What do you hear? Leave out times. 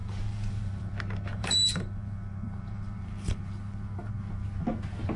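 A sleeper compartment's rotary light switch being turned.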